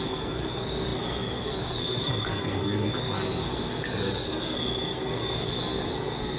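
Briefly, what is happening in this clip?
Crickets chirping in a steady pulsing chorus.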